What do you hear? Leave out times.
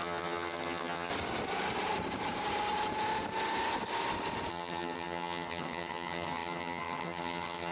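Onboard sound of a Sodi rental kart's four-stroke engine under way. Its pitch drops into the corners and rises as it pulls out of them, several times.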